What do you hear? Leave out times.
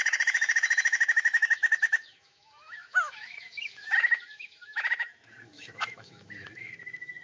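White-crested laughingthrush singing vigorously: two long, loud, rapidly pulsed chattering trills, with short notes and a long held whistle between them.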